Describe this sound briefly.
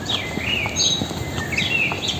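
Several birds chirping and singing in the trees, repeated short calls and falling notes, with footsteps on a paved path.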